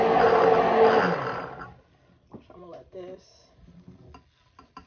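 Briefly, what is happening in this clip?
Stick blender running in a glass jug of cold-process soap batter, mixing lye solution into the oils.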